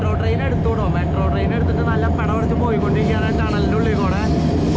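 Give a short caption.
A man talking over the steady low rumble of a moving train carriage.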